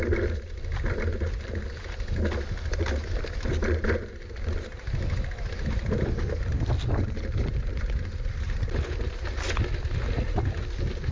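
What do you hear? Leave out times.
Wind buffeting the microphone during a mountain-bike ride: a loud, steady low rumble, with frequent short knocks and rattles from the bike on rough ground.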